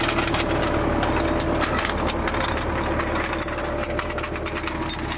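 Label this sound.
tractor engine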